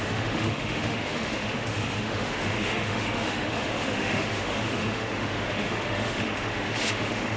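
Car driving on a wet road in the rain: a steady hiss of tyres and rain over a low, even drone. One short click comes about seven seconds in.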